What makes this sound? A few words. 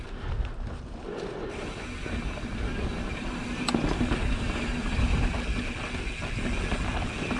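bicycle freehub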